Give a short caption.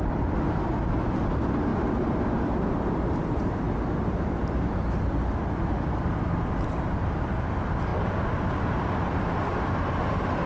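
Steady rumble of vehicle traffic crossing the bridge overhead.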